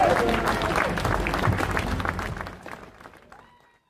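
Audience applauding, irregular hand claps that die away to nothing about three and a half seconds in.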